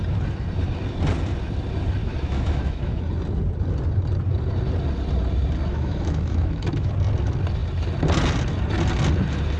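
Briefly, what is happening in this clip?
A vehicle's engine runs steadily while it pushes a 16-foot Sno-Power plow through snow. Several brief rushes of noise rise over the low engine rumble.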